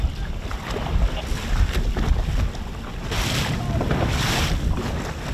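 Wind buffeting the microphone with a steady low rumble, with water splashing and hissing against the side of an inflatable boat in the chop. About halfway through, the splashes come as washes of hiss roughly once a second.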